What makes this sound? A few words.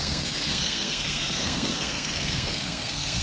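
frying pan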